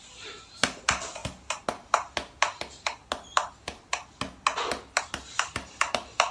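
Rapid run of light slaps, about four a second, as a cat's paws bat against a person's hand; it starts about half a second in and stops shortly before the end.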